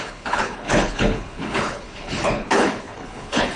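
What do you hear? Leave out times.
Irregular knocks, clicks and scrapes of a Worcester 25i combi boiler's hydroblock (water set) and its pipe connections being wriggled and eased out of the casing by hand.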